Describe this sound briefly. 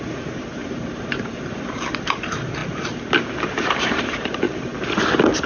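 A person biting and chewing breaded ghost pepper chicken fries, with small crunching clicks.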